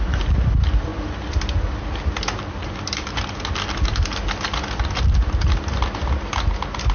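Small screwdriver turning screws out of a plastic toy robot, with light irregular clicks and ticks from the bit and the plastic parts as they are handled, and a few dull bumps.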